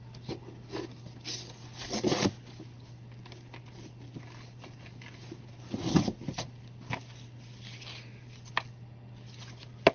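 Comic books being handled and shuffled against a cardboard shipping box: a handful of short paper rustles and scrapes, the loudest about two seconds and six seconds in, over a low steady hum.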